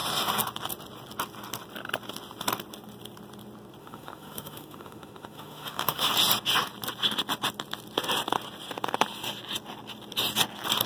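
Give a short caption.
Hands rustling and pulling at the fluffy fibre insulation and foam packing around a Stirling engine in a foam cooler.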